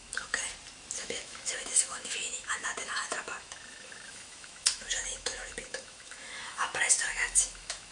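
A woman whispering close to the microphone, in short breathy phrases.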